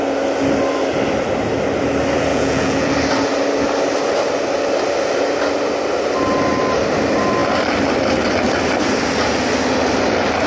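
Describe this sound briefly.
Bobcat compact track loader's diesel engine running steadily under load with a constant low hydraulic drone, and a few short high tones now and then.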